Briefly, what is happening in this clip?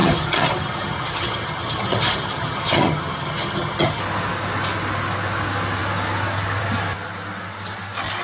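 Built-in oven being opened and a metal baking tray pulled out and set down: several knocks and clatters of the tray and door.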